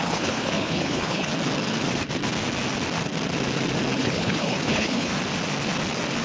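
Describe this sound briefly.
Wind rushing over the microphone of a handlebar-mounted camera on a road bike ridden at speed, a loud steady rush.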